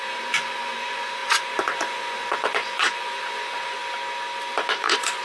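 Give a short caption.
Scattered small, sharp metal clicks and taps in short clusters, from a brass bag-latch fitting and a pin punch being handled against a steel bench block. A faint steady hum lies underneath.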